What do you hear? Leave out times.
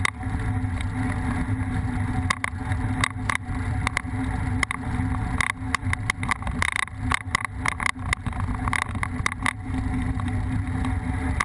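Kite buggy rolling over hard sand: a steady rumble and rattle from the wheels and frame, with wind on the microphone.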